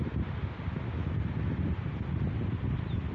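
Wind blowing across the microphone: a steady, unevenly fluttering low rushing noise.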